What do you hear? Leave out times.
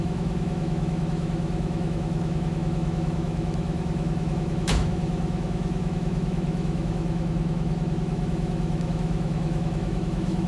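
1955 Chevrolet pickup's engine idling steadily after a hot-day cold start.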